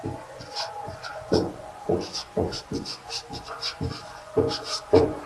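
Marker pen writing on a whiteboard: a string of faint, short, irregular stroke sounds as letters are written out.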